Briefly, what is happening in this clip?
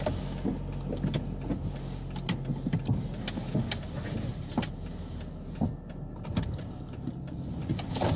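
Car engine idling, heard from inside the cabin, with irregular sharp clicks and knocks from the interior.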